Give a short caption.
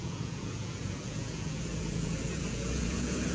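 A motor vehicle's engine running nearby over a steady low rumble.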